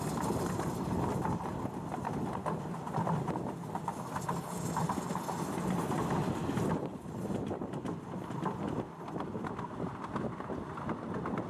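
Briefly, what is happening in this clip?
7¼-inch gauge miniature steam train running along the track, heard from its open passenger carriages: a steady rumble of the wheels with repeated clicking over the rail joints.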